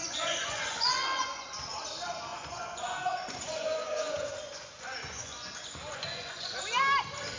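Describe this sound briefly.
Basketball game in a gym.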